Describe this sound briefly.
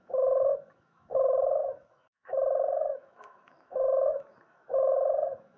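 Spotted dove cooing.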